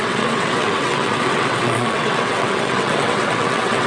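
Electric brush-type honeycomb-frame uncapping machine running, its two motor-driven shafts spinning to strip wax cappings from both sides of a frame at once. It gives a steady, even whirring hum with a constant high tone.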